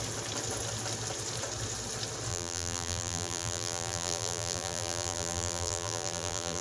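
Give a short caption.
Seasoned tilapia fillets frying in oil in a pan: a steady sizzle with many small pops and crackles.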